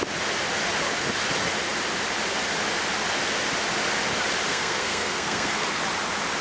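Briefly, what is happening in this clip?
Steady rushing noise of the ferry's churning propeller wash and wind on deck.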